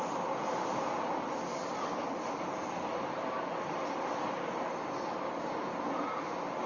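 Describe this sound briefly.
Interior running noise of an MTR modernised M-train (car A213) on the Kwun Tong Line: a steady rumble of wheels on the rails, with a few faint high clicks.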